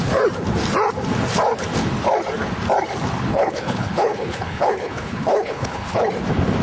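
Giant schnauzer barking steadily, about eleven barks at an even pace of roughly one and a half a second.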